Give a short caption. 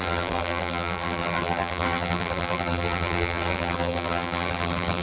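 Diesel locomotive, an FS D.445, running as it slowly draws a train along the platform. Its engine gives a steady low drone that gets somewhat louder as it approaches.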